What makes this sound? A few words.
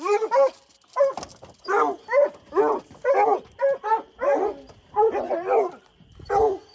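dog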